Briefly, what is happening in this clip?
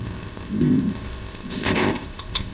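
Glass beer bottle being opened.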